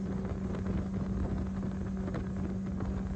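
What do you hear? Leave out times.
Speedboat engine running with a steady drone as the open boat moves across the water, with wind and water rushing past.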